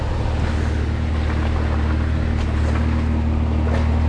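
Jeep engine running at a steady speed, a low, even hum, with a few faint clicks over it.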